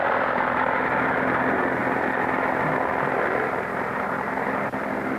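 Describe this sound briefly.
Small bubble-canopy helicopter running loud as it lifts off and flies overhead, the engine and rotor noise steady.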